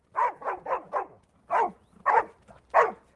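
Search-and-rescue dog barking repeatedly, about eight short barks in quick, uneven succession: the bark alert that a trained rescue dog gives to signal a found person.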